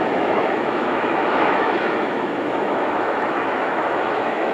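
Twin General Electric CF34 turbofans of an Embraer E170 regional jet at climb power just after takeoff: a steady rushing jet noise that slowly fades as the aircraft climbs away.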